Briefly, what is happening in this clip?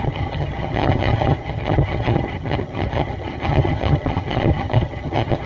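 Footsteps swishing and crunching through grass and dry vegetation, with clothing and leash rubbing close to a body-worn microphone, as the walker follows a dog on a tracking line.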